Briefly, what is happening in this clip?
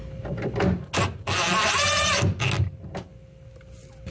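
Cordless DeWalt drill spinning a screw in a refrigerator's steel hinge bracket: a couple of sharp clicks.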